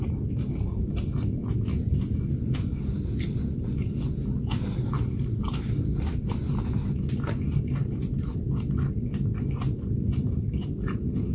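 A person chewing a grilled chicken sandwich close to the microphone: a string of short, wet mouth clicks and bites, over a steady low hum.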